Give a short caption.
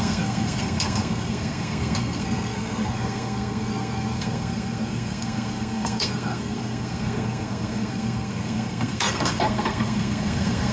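A ladle and bowl knocking against a stainless steel stockpot as taro is scraped into the broth.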